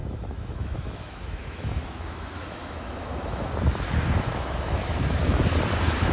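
Aircraft engine noise growing steadily louder as a plane approaches, with wind buffeting the microphone.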